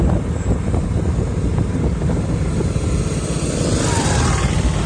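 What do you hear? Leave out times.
Motorcycle engine running at steady road speed, mixed with wind rushing over the handlebar-mounted microphone.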